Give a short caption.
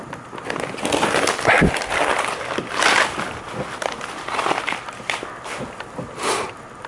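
Scattered knocks and clicks of hard plastic as a toddler handles a ride-on toy car.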